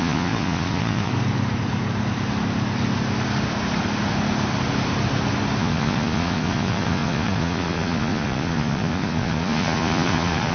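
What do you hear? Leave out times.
Wind and choppy lake water, with a low, steady motor hum underneath.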